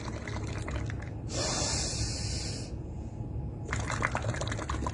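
Air blown through a drinking straw into a glass of water, bubbling for about a second and a half. Then comes a hissing breath in, and from about four seconds in the bubbling starts again. This is the bubble-blowing breathing exercise.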